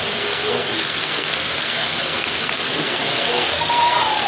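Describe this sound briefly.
Water at a rolling boil in a large pot, bubbling steadily.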